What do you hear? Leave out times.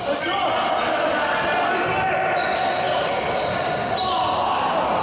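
Basketball being dribbled and bouncing on an indoor court during live play, with shouting voices, all echoing in a large gym.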